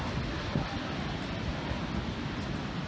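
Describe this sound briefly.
Wind buffeting the microphone.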